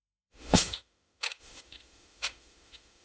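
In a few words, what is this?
clock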